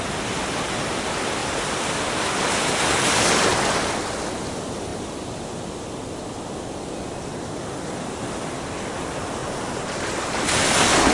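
Ocean surf washing onto a shore: a steady rush of waves, swelling louder about three seconds in and again near the end.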